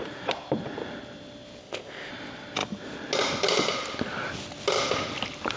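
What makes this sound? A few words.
spray bottle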